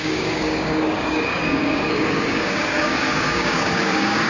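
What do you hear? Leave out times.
Alstom NS-16 rubber-tyred metro train pulling away.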